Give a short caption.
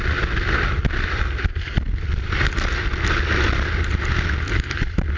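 Telemark ski running through powder snow, heard from a camera mounted on the ski.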